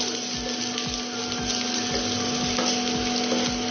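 Cashew pieces, curry leaves and green chilies frying in a little oil in a nonstick wok, sizzling steadily while a wooden spatula stirs them, its strokes against the pan coming a few times a second. A steady hum runs underneath.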